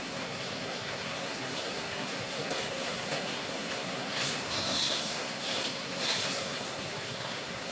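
Spice paste and sautéed aromatics sizzling steadily in hot oil in a metal wok. From about halfway in, a metal ladle stirs and scrapes against the wok in several short strokes.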